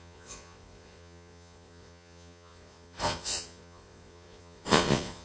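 Kitchen utensils and dishes clinking and clattering in short bursts: two light clinks at the start, a clatter about three seconds in, and a louder clatter about four and a half seconds in.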